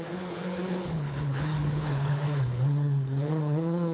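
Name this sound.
car engine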